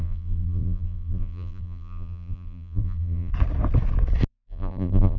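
Wind rumbling on the microphone, with water splashing and scattered knocks. A louder splashing swell about three and a half seconds in breaks off abruptly into a short dead gap.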